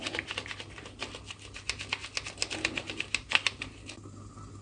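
A paper sachet of ground cinnamon tapped and shaken over a frying pan, giving a string of light, irregular ticks that stop about four seconds in.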